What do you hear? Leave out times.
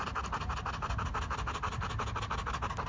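A Cane Corso panting quickly and steadily, right at the microphone.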